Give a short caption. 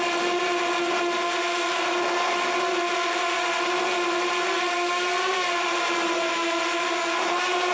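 Walkera F210 3D racing quadcopter's brushless motors and propellers whining steadily, heard close from a camera mounted on the frame.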